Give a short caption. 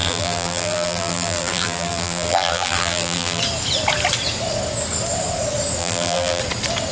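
A bird calling over and over in wavering, cooing phrases, over steady outdoor background noise.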